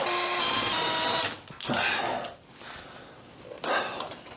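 Cordless drill-driver backing out screws under the car: its motor whine dips in pitch at the start, runs again for about a second and a half, then stops. A couple of brief handling and clattering noises follow as the loosened front splitter is worked free.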